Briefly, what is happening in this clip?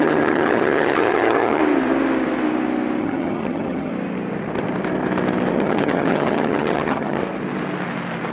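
Kawasaki Ninja 250 parallel-twin sport bike engine heard from on board, its revs swelling up and falling away in long waves as the rider accelerates and rolls off around the track.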